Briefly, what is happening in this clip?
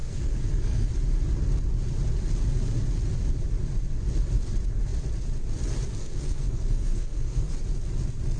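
Road and wind noise from a moving vehicle: a heavy, steady low rumble.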